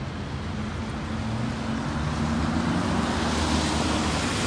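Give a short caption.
Car traffic on a wet road: a vehicle approaches and passes close by.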